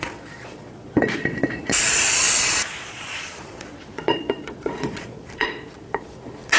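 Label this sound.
aerosol spray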